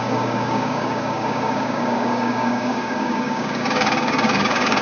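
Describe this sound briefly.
Drill press motor running steadily.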